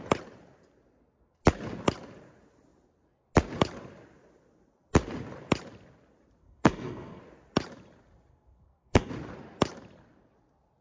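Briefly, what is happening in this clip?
A large consumer fireworks cake firing shot after shot of colored thunder.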